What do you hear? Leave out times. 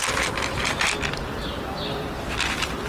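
Dry cat food rattling in a handheld plastic tub, in several short bursts of rustling clicks.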